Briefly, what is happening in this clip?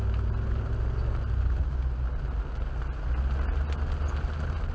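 Engine drone and tyre noise heard from inside a car on the move on a rain-soaked road. The low drone swells and eases over a steady wash of road and rain noise.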